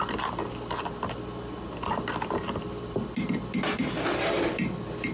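A metal spoon stirring hot chocolate in a ceramic mug, clinking and scraping against the sides in a run of light clicks. The clicks come quicker and sharper in the second half.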